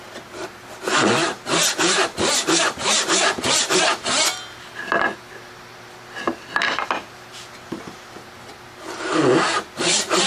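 Backsaw crosscutting the shoulder of a lap joint, with quick even strokes at about three a second. The sawing stops for a few seconds, broken by a couple of short knocks, then starts again near the end.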